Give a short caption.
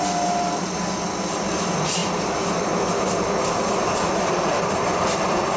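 Green üstra light-rail car passing close by on the adjacent track: steady rolling noise of steel wheels on rail.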